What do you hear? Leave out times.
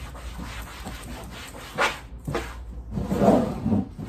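Hand and cloth wiping a plastic trash can lid, with the lid shifting against a tile floor.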